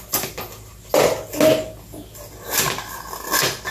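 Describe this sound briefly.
Scattered knocks and clicks of flour being sifted: a metal hand-crank flour sifter and a scoop tapping against the mixing bowl and flour jar.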